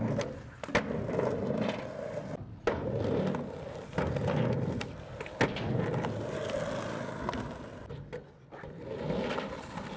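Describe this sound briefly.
Skateboard wheels rolling on a skatepark's concrete, broken by a series of sharp tail pops and clacking board landings from tricks.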